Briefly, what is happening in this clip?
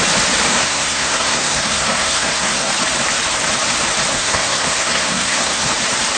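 Small waterfall.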